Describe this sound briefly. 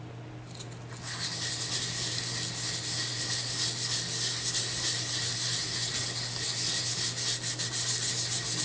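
220-grit sandpaper rubbing in quick back-and-forth strokes on a wooden shotgun stock wet with Tru-Oil, wet-sanding the finish into a slurry to fill the grain.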